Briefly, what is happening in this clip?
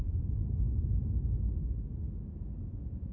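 Steady low rumble of tyres and engine heard from inside a moving vehicle's cabin at cruising speed.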